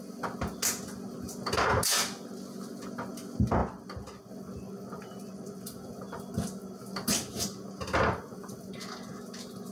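Kitchen handling noises: about five separate knocks and clatters of utensils and containers being picked up and set down, the loudest about one and a half seconds in, over a steady low hum.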